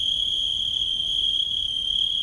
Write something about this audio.
Soundscapes > Nature
AMBIENCE EXT NIGHT-COUNTRYSIDE PORTUGAL
Night ambience recorded in Malhadas, Miranda do Douro, Portugal. Usual insects sounds, dogs barking, a car drive by, an ocasional far low frequency thump used to scare hogs from the crops. The gear used: zoom f8 recorder sennheiser mkh 8050+8030 MS cinela zephyx wind protection.